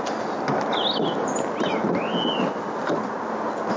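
CCS2 rapid-charging connector being pushed into a car's charge inlet: several sharp knocks and clicks of the plug seating in the socket, over a steady background noise. A few short high chirps come about a second in and again around two seconds in.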